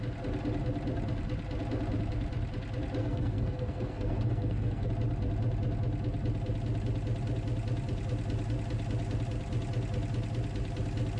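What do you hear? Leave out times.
1957 Chevy Bel Air V8 with a Rochester 4GC four-barrel carburetor idling on its own after being started.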